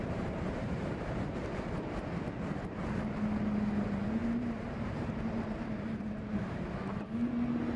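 Inline-four engine of a 2005 Kawasaki ZX-6R with a Remus full exhaust, heard from the moving bike over constant wind noise. Inside a tunnel, from about three seconds in, its exhaust note holds a steady pitch and steps up twice as the rider shifts down.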